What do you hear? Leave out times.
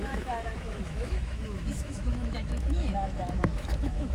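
Steady low drone of a car's engine and tyres heard from inside the cabin while driving, with quiet voices talking now and then.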